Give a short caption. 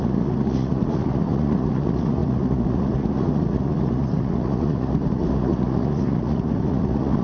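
Steady roar of an Airbus A330-300 in its climb, heard inside the passenger cabin: engine noise and rushing air, deep and even.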